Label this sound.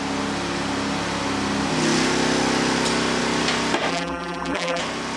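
hand tools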